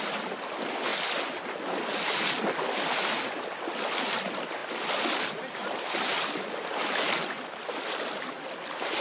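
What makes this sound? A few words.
river water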